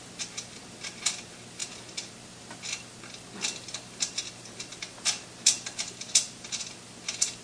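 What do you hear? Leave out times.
Irregular small clicks, taps and short rattles of hands handling 3D printer frame parts, cables and small hardware.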